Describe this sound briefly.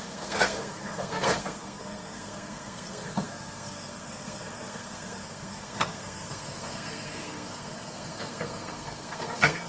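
Komatsu crawler excavator's diesel engine running steadily under load as the bucket works through brush and small trees.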